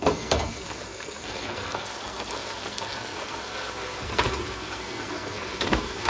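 Batter-coated walleye fillets bubbling and sizzling in the hot oil of a Presto ProFry deep fryer, just dropped in: a steady, dense hiss that swells about a third of a second in. A few sharp knocks from the fryer's baskets and lid cut through the sizzle early on and again near the end.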